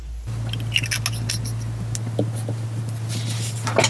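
Light ticks and handling sounds, then a sharper tap about four seconds in as a fountain pen is laid down on a sheet of paper on a desk, over a low steady hum.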